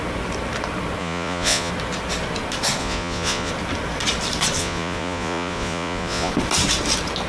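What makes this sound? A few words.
dog claws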